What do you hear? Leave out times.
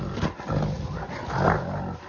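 Wolf dog grumbling in a string of low growls with short breaks between them.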